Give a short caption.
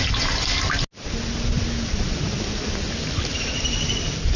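Raw rice being washed by hand in an aluminium pot of water: splashing and swishing of water and grains.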